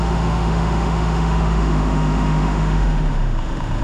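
Mini digger's diesel engine running at a steady speed, then its revs falling over about a second and a half, starting some two seconds in, settling to a lower idle.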